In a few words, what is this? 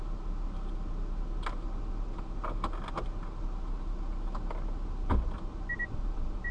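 car interior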